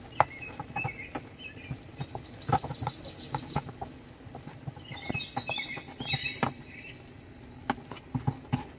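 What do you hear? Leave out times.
Wooden spoon stirring ground beef into a thick tomato sauce in a pan, with many small clicks and scrapes against the pan.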